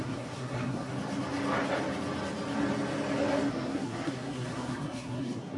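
Soft, scratchy rustle of cotton yarn drawn over a metal crochet hook as half double crochet stitches are worked, swelling now and then, over a steady low hum.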